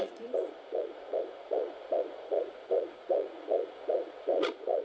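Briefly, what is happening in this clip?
Fetal heartbeat at 23 weeks played through a handheld fetal Doppler's speaker.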